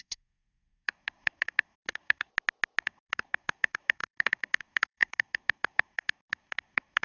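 Simulated phone-keyboard typing sound: short, sharp clicky beeps in quick uneven bursts, one per keypress, starting about half a second in.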